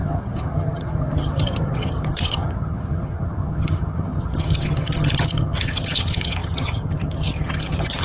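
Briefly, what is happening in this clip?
Bead-filled slime squeezed and pressed by hand, crackling and crunching with a low rumble underneath.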